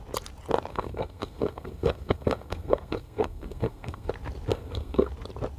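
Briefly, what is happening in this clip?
A person chewing dry black shale clay.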